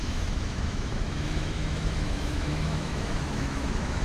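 Road traffic: passing cars' tyre and engine noise, steady, with a low rumble underneath.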